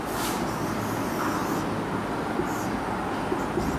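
Steady rumbling background noise with a few faint, brief squeaks.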